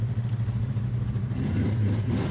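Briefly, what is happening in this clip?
Snowmobile engine under way.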